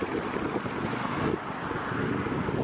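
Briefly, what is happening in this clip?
Wind rushing over the microphone, mixed with road and engine noise, while riding through city traffic in a small open vehicle.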